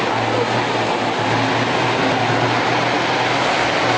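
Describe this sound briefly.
Diesel semi-truck engine running at high revs while the truck's drive tyres spin in a smoky burnout: a steady, loud engine note under a dense hiss of spinning rubber.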